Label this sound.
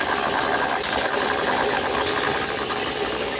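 room noise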